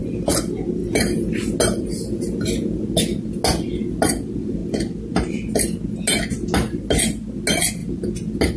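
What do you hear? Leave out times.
A metal fork stirring flour and spices on a ceramic plate.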